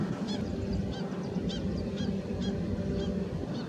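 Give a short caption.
A flock of waterbirds calling.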